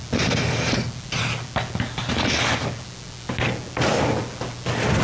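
Paper tissue rustling as it is pulled from a tissue box, in several short noisy bursts, with one sharp click about three and a half seconds in.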